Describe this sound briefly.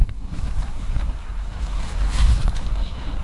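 Footsteps crunching and rustling through dry corn stalks and grass, irregular and close, over a constant heavy low rumble on the microphone.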